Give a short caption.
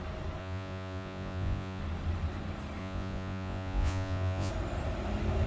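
Iveco Cursor 8 six-cylinder diesel of an Irisbus Citelis 12 city bus with Voith automatic gearbox, heard from inside the cabin, accelerating hard under kickdown.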